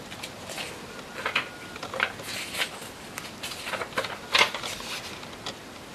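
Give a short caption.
Paper index cards being handled and swapped.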